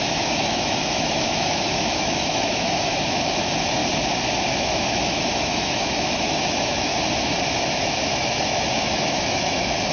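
Steady rushing of a creek's water spilling over a small falls and running through the pool below.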